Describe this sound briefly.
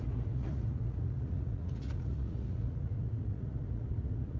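Steady low engine rumble heard from inside a vehicle's cabin as it rolls slowly aboard a car ferry, with no clear changes in pitch.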